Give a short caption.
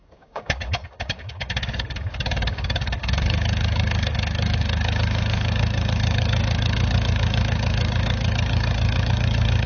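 A de Havilland Tiger Moth's four-cylinder inverted inline engine hand-swung into life.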